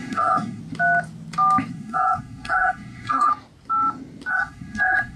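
Keypad tones of a Jinga Simple F100n push-button mobile phone: about nine short two-tone dialing beeps at an even pace, one per key as the digit keys are pressed in order from 1 upward. It is a keypad test, and the keys all respond.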